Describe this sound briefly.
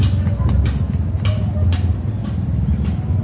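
Insects shrilling steadily on one high note over a low, even rumble, with scattered light clicks and taps, likely the resin brush against its bowl and the hull.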